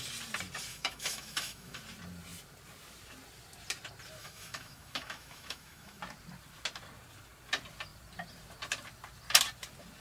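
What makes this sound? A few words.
cable handling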